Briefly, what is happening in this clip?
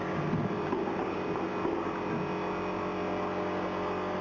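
Induction forging machine running, a steady electrical hum and drone made of several steady tones at one level.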